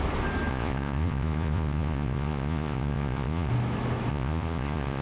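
Steady din of idling emergency-vehicle engines, with a low engine hum that comes in about a second in and fades near the end.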